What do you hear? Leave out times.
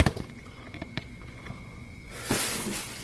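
Small hard-plastic action-figure parts clicking and tapping as they are handled.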